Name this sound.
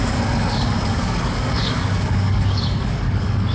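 bird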